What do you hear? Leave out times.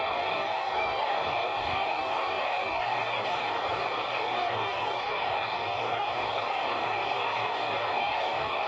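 Steady mechanical whine from an RC dump truck while its tipper bed slowly raises.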